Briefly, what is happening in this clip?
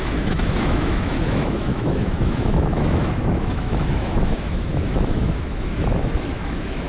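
Wind buffeting the microphone in gusts over a steady low rumble of skate wheels rolling on tarmac.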